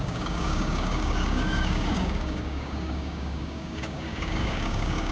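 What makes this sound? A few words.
vehicle engine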